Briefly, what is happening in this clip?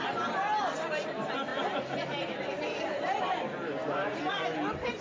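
Crowd chatter: many people talking at once in a large room.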